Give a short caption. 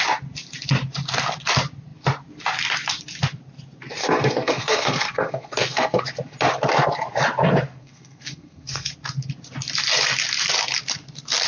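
Hockey card pack wrappers being torn open and crinkled by hand, in irregular bursts of tearing and crinkling with short gaps and a few sharp clicks.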